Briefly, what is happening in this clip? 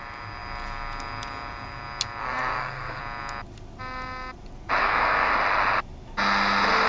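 Degen DE1103 shortwave receiver in SSB mode being tuned across the band.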